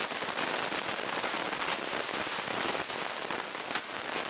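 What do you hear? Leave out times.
Continuous crackling made of many small clicks.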